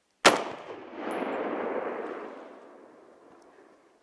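A single hunting-rifle shot fired at a wild boar, a sharp crack about half a second in, followed by its echo rolling back and fading over about two seconds. The shot hits the boar in the shoulder and drops it on the spot.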